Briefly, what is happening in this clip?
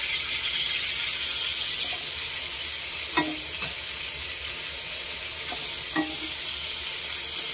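Beef slices sizzling loudly in a hot wok with sautéed garlic and onion.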